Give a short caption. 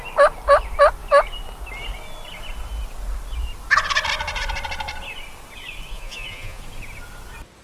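Wild turkey gobbler gobbling.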